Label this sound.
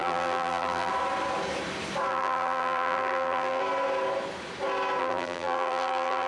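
train horn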